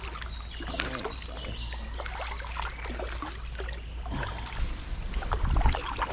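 Kayak paddle strokes: the blade dipping into the water with small splashes, trickles of dripping water and light knocks against the paddle shaft, over a steady low rumble. The splashing gets heavier towards the end.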